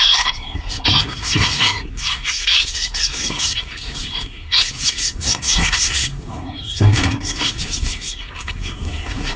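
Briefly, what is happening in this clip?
A flock of zebra finches chirping, with many short overlapping calls all through, over a low steady hum.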